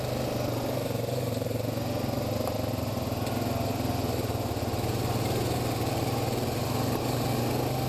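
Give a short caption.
Honda Rancher 420 ATV engine running steadily at trail-riding speed, its pitch rising and falling only a little as it rolls along a dirt trail.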